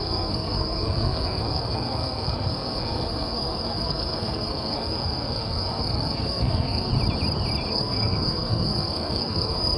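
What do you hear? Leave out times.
A steady, high-pitched chorus of insects chirring without a break.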